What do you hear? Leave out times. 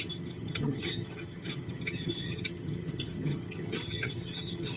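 Light clicks, clinks and taps of a plate and utensils being handled while someone eats a sandwich, with a few louder knocks, over a steady low hum.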